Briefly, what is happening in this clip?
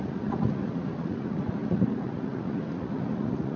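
Steady rumble of a moving vehicle heard from on board, with two brief louder bumps.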